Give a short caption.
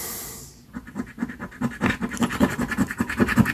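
A coin scraping the latex coating off a paper scratch-off lottery ticket in quick back-and-forth strokes.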